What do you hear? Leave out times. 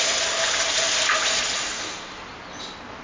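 Hot copper ingot quenched in a pot of water, sizzling and hissing: a short hiss.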